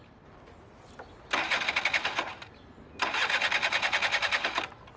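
Small scooter's electric starter cranking the engine in two tries, the first about a second long and the second about a second and a half, each stopping without the engine catching.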